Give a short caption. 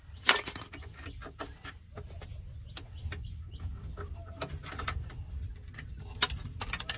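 Scattered metallic clinks and knocks of hand tools on metal parts during a clutch repair, over a low steady rumble.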